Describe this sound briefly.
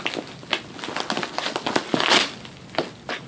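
Glossy gift wrapping paper crinkling and rustling as a package is pulled open by hand, in irregular crackles.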